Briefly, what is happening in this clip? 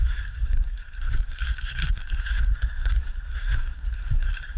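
Camera strapped to a Kishu Ken moving through bamboo and leaf litter.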